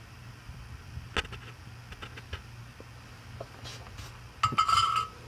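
Soldering tools and a metal coax connector being handled on a workbench: one sharp click about one and a half seconds in, a few light ticks, then a short metallic rattle with a ringing tone near the end.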